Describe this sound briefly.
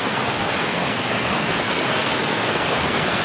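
Small waterfall spilling over a low rock ledge into a pool: a steady, unbroken rush of falling water.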